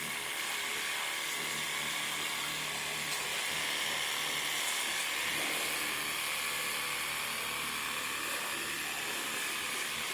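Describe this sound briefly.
Worx Hydroshot cordless power cleaner running steadily, its pump motor buzzing under the hiss of the water jet as it rinses degreaser off an engine bay.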